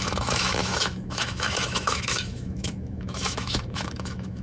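Hexagonal cardboard blind box being opened by hand: a rustle of the paperboard sliding in the first second, then a scatter of sharp ticks and snaps as the flaps are pried and bent open, thinning out toward the end.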